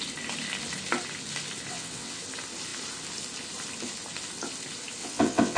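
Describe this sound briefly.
Freshly added chopped onions sizzling in hot oil in a nonstick frying pan, stirred with a wooden spatula.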